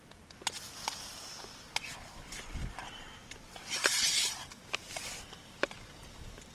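Scattered light clicks and taps of a knife and spoon against a metal camping pot as sausage is cut into it, with a brief rustle about three and a half seconds in.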